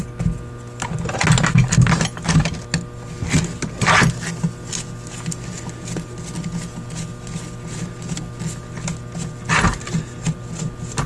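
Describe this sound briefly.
Irregular clicks, clinks and knocks of a screwdriver and small metal parts of a Holley 1904 one-barrel carburetor being pried apart and handled on a rubber mat, with a few louder clusters of clatter, over a faint steady hum.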